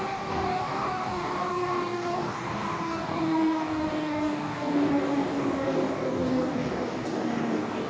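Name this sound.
subway train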